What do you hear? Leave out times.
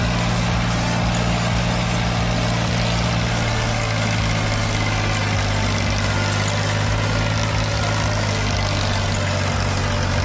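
Ford 3620 tractor's diesel engine running steadily at a constant pitch while pulling a tiller through hard ground.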